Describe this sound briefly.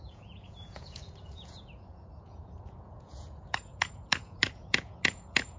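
Hammer tapping a tree-injection plug into a hole drilled in the base of a trunk.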